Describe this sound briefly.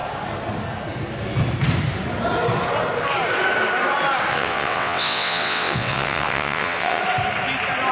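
Futsal play on an indoor hardwood court.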